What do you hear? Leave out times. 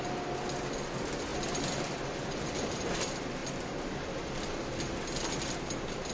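Steady engine and road noise heard from inside a moving coach bus, broken by about six loud vehicle-horn blasts.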